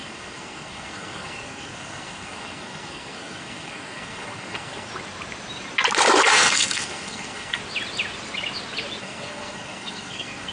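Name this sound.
water splash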